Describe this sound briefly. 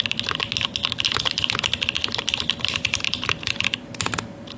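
Continuous typing on a plateless, foamless Tofu60 aluminium-case mechanical keyboard with H1 switches spring-swapped to 72 g Sprit springs, lubed with Krytox 205g0 and filmed, under ePBT keycaps.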